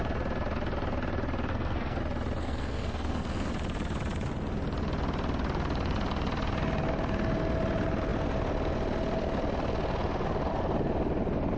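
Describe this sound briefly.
Helicopter engine and rotor noise, loud and steady.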